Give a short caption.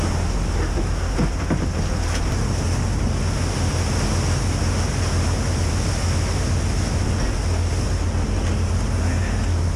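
Rescue boat under way at speed in a choppy sea: a steady low engine drone under rushing water and spray along the hull, with wind buffeting the microphone.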